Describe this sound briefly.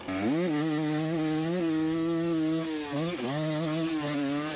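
KTM dirt bike engine running hard up a steep hill, its pitch wavering constantly with the throttle.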